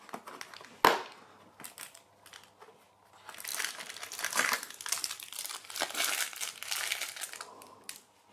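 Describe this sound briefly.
Cardboard door of an advent calendar being pushed open.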